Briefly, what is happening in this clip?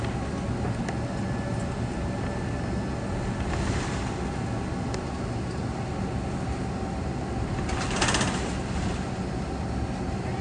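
Steady low rumble inside the cabin of an Airbus A330-200 as it taxis, its Pratt & Whitney PW4000 engines at idle.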